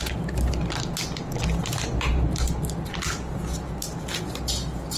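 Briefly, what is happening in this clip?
A small paper carton being handled and opened.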